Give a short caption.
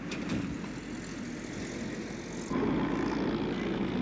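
City street noise from an old reel-to-reel tape: motor traffic with engines running and passing.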